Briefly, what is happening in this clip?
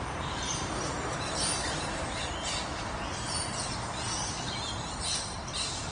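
Birds chirping with many short, high calls over a steady low rumble of background noise.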